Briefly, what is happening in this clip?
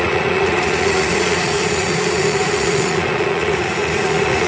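Wood lathe running with a turning chisel cutting into the spinning wooden table leg.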